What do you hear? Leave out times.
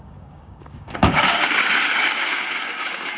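A low rumble.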